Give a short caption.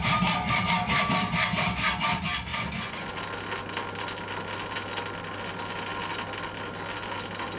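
Scattered knocks and taps as a wooden pattern box is worked in moulding sand.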